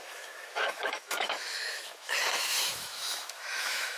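Handling noise as a hiker with a handheld camera passes a wooden gate or stile: a few sharp knocks and taps in the first second and a half, then breathy, hissing rustles.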